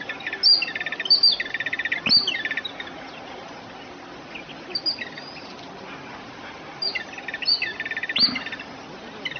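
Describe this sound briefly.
Jungle babblers calling: bouts of short, squeaky, repeated notes.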